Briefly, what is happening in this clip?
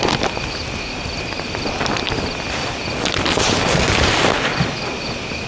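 Slow, irregular footsteps, with a steady high-pitched cricket trill behind them.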